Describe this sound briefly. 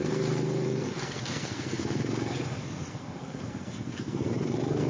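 A motor running with a low, steady hum made of several steady tones.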